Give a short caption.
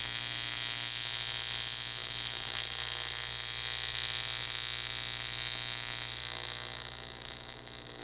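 AC TIG welding arc on 6061 aluminum tube, run from a Lincoln Square Wave TIG 175.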